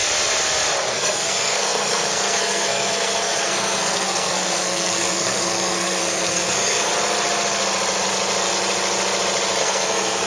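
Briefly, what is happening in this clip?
Mercedes-Benz W196's 2.5-litre straight-eight racing engine idling steadily as it warms up.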